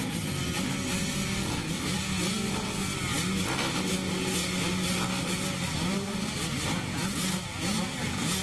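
A row of motocross bikes, two-strokes among them, idling and revving together at the start gate, their overlapping engine notes rising and falling as riders blip their throttles.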